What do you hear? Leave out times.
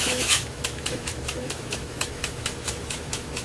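Powdered sugar and cornstarch being rubbed by hand through a fine-mesh metal sieve: a scratchy rubbing hiss of powder against the mesh, in stretches with short pauses.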